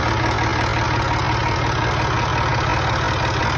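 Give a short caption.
Massey Ferguson 135 tractor engine idling steadily.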